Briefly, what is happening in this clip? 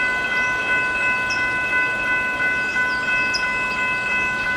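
Railroad crossing warning bell ringing steadily while the crossing signals are active for an approaching train.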